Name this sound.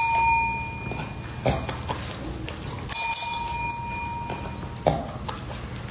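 service bell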